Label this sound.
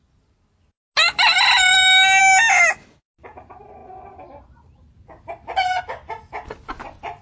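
chicken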